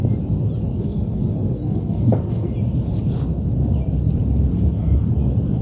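Wind rumbling and buffeting on the microphone, with faint high bird chirps now and then and a single click about two seconds in.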